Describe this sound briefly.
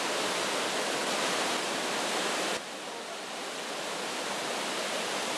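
Waterfall rushing steadily over rocks, a full-flowing cascade of white water.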